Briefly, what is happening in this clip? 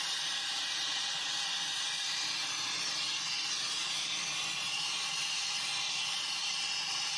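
Brazing torch burning with a steady, loud hiss as its flame heats a copper refrigerant line joint, over a steady hum.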